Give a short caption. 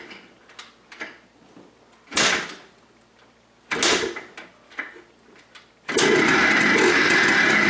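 Yamaha Blaster two-stroke single-cylinder engine being kick-started: a few light clicks and knocks, two kicks that don't catch.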